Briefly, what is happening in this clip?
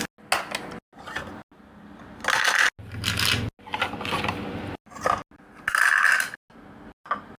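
Packaging being opened by hand: irregular tearing, crinkling and rustling in short bursts, with scattered clicks.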